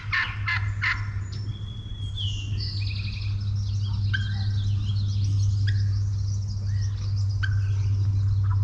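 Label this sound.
turkey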